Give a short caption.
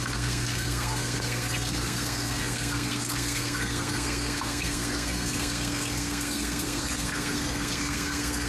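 Reef aquarium running: a steady low pump hum with water trickling and dripping from the tank's circulation.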